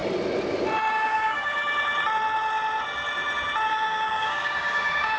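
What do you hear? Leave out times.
Radio-controlled model trucks running with a steady mechanical hum that changes at two cuts.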